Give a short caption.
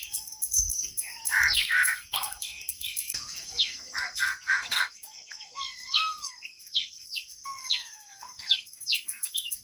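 Birds chirping and calling, with short whistled glides and scattered small clicks.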